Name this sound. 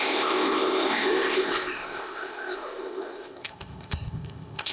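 miter saw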